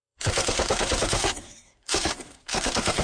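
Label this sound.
machine gun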